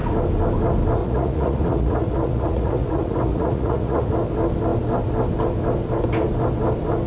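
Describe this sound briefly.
Montgomery Ward Signature 2000 top-load washer filling: water spraying down the agitator into the tub over a steady hum with a fast, even pulsing.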